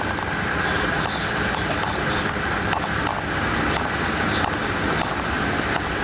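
Class 186 electric locomotive running along the line: a steady rumble and hiss of the train in motion, with a few sharp clicks.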